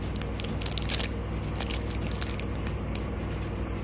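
Clear plastic wrapping crinkling as a cellophane-wrapped roll of elastic gauze bandage is handled, in short scattered crackles over a steady low hum.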